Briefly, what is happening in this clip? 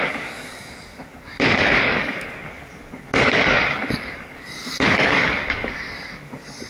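Fireworks going off.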